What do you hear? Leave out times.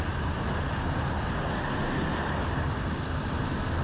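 Motorcycle riding at a steady speed: loud wind rushing over the camera's microphone over the low, even hum of the engine.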